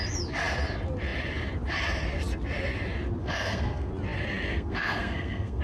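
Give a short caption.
Birds calling.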